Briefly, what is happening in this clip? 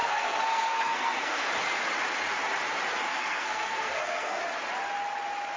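Crowd applauding, with a few drawn-out cheers over the clapping.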